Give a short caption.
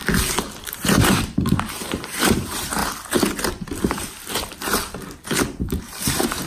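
Hands squeezing and kneading a large lump of thick slime: irregular sticky squelches with many sharp little clicks and crackles as it is folded and pressed.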